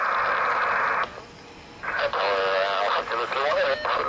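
Air traffic control radio: a burst of hissing static about a second long, then a voice coming through the radio from about two seconds in.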